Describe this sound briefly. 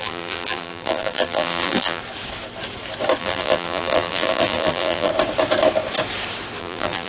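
Hand screwdriver backing small screws out of a board in a metal radio chassis: irregular runs of light metallic clicks and ticks as the blade seats and turns.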